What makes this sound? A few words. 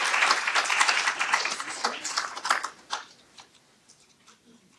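applause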